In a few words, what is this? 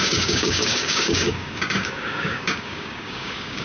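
paintbrush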